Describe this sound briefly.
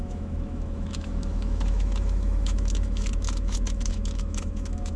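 Instant noodles cooking in a small frying pan on an induction cooktop, over a steady low rumble and a steady hum.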